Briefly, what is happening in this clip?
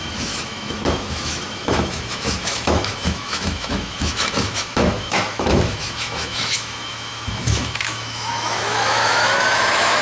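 Hand paint scraper scraping and flicking heat-softened paint off the steel roof of a car, in faint, scattered scrapes and clicks.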